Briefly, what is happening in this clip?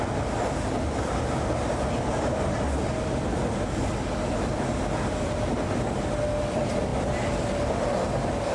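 Shanghai Metro Line 11 train running at speed, heard from inside the car: a steady rumble of wheels on rail with a faint steady whine.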